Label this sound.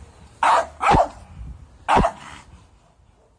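dog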